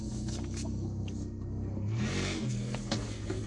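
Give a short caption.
2008 Mitsubishi Endeavor's V6 engine running at low speed, heard from inside the cabin, with knocks and rattles as it rolls over a bumpy dirt trail.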